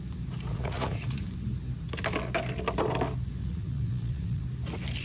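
Dry sticks and wood clattering and paper rustling as a campfire is laid by hand, in a few short bursts about one, two-and-a-half and five seconds in. A steady low hum runs underneath.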